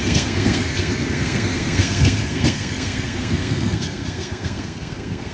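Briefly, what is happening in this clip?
Passenger train coaches rolling past: a steady rumble of wheels on the rails with scattered clicks from the rail joints.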